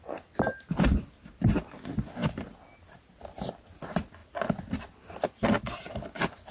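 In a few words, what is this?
wood and knife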